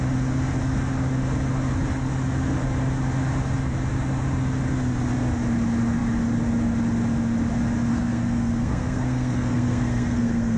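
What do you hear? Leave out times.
A multirotor drone's 2212 1400KV brushless motors spinning 8x6 APC propellers, heard from the onboard camera with wind rush. The motors hold a steady hum that shifts in small steps.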